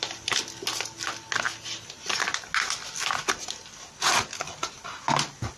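Paper wrapper of a bar of soap being unfolded and pulled off by hand: a run of short crinkles and rustles, with the loudest crackles about halfway through and again near the end.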